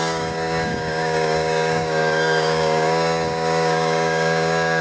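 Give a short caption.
Small petrol engine of a Simpson capstan winch running steadily at high speed with an even pitch.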